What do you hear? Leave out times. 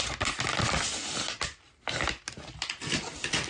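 Plastic snack packaging being handled and crinkled, in two long stretches of rustling, with scattered small clicks and taps between them.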